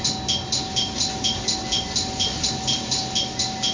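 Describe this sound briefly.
Inside the driver's cab of a diesel express train slowing into a station.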